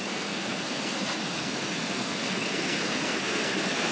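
Steady rush of churning, splashing pool water, growing a little louder toward the end.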